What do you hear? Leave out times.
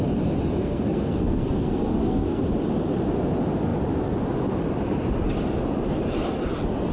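Steady low rumble of wind buffeting the microphone, mixed with the wash of surf.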